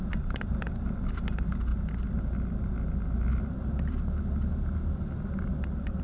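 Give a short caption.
Light single-engine aircraft's engine and propeller drone heard from inside the cockpit on final approach to landing.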